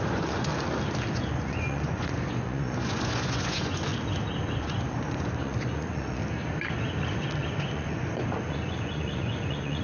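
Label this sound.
fire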